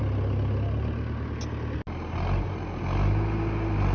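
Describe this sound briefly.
Farmtrac tractor's diesel engine running under load while hauling a heavily loaded straw trolley up a rough, muddy track.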